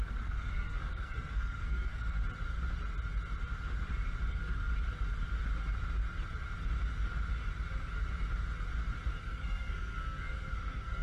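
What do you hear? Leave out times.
Cruiser motorcycle engine running under way at a steady cruising pace, with wind noise on the helmet-side or bike-mounted camera and a steady high whine over the low rumble.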